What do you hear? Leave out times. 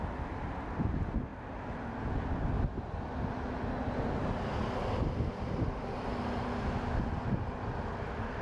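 Wind buffeting a bicycle-borne GoPro's microphone while riding, mixed with car traffic on the road alongside; a steady loud rush with faint engine hums.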